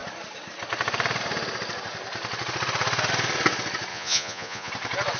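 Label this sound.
motorcycle engine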